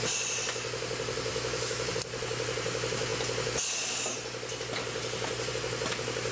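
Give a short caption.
Automated tube-bending and assembly machinery running: a steady machine hum with short hisses of air from pneumatic cylinders and valves as the stations cycle.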